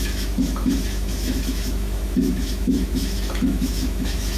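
Marker pen writing on a whiteboard: a series of short, irregular strokes and taps as letters are written.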